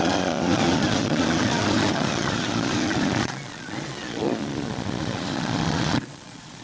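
Motorcycle engines running as bikes ride past one after another. The sound drops abruptly about halfway through, and again near the end.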